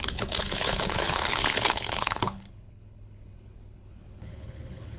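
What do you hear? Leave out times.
A car tyre rolling over and crushing brittle objects: several spells of dense crackling and cracking, separated by quieter pauses, over the low hum of the car's engine.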